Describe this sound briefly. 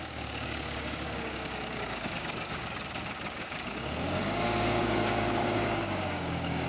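Sonalika DI-50 RX tractor's diesel engine revving up and down under the load of a full trolley.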